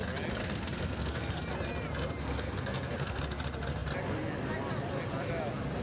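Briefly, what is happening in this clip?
Classic cars and hot rods driving slowly past with their engines rumbling over crowd chatter.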